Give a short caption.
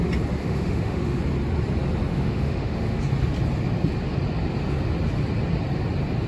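Steady low hum and rumble of the ferry Sunflower Kirishima's engines and machinery, heard from the open deck while the ship berths.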